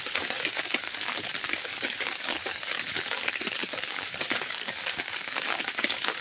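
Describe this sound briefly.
Drizzle pattering steadily on the tent: a dense crackle of small drops over a soft hiss.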